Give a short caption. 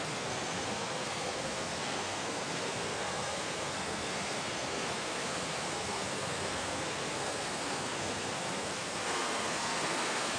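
Steady rush of fast water from the mountain river in the gorge.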